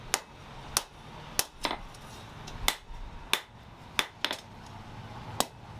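Hand hammer beating a red-hot steel sickle blade, forged from a chainsaw bar, on a steel post anvil: about nine sharp, ringing metallic blows, roughly every half-second to second, with a pause of about a second before the last blow as the blade is turned.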